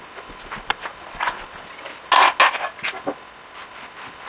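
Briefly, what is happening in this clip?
Cloth rag rubbing over a bare wooden board in short wiping strokes.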